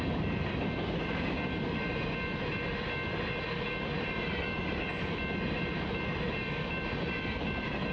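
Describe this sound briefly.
Freight train of covered hopper cars rolling past at close range: a steady loud rumble and clatter of wheels on the rails, with steady ringing tones over it from the grade-crossing bell.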